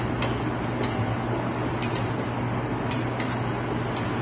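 Metal chopsticks clicking against a porcelain bowl during eating: several short, sharp clicks at uneven intervals, the loudest near the end, over a steady low hum.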